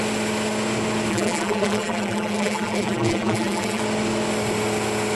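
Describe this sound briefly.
Diesel engine of a 1994 Tigercat 726 feller buncher running at a steady speed, with a constant hum.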